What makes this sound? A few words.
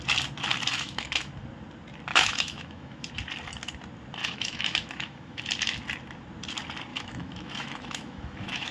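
clay chunks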